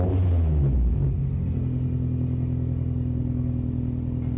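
Honda Fit GD's four-cylinder engine through a Skunk2 MegaPower aftermarket exhaust: one quick throttle blip, the pitch rising and falling back within about a second and a half, then settling back to a steady idle.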